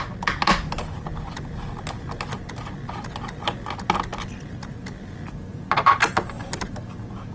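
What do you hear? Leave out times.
Small metallic clicks and taps of a precision screwdriver working the bottom-case screws out of a MacBook Pro A1708's aluminium case, coming in irregular clusters with short pauses between them.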